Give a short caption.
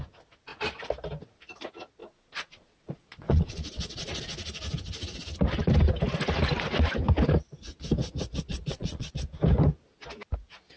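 Stiff scrub brush scrubbing a cast-aluminium alternator end housing in a plastic tub of soapy water.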